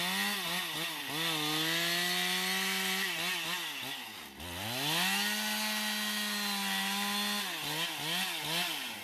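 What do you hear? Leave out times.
Husqvarna 272XP two-stroke chainsaw running at high revs while cutting into the base of a tree trunk. The engine note sags a little under load and the revs drop away and climb back several times as the throttle is let off and opened again.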